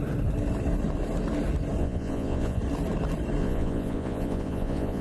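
Steady rumble of bicycle tyres rolling on a concrete path, mixed with wind buffeting the microphone while riding.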